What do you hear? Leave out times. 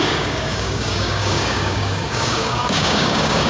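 Thuds from a block snatch with a barbell loaded with bumper plates on wooden boxes, as the bar is lifted, the lifter's feet land in the catch, and the bar is set back down on the boxes.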